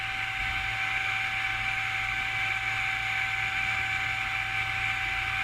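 Steady background hiss with a constant high whine and a low hum, unchanging throughout, with no distinct events.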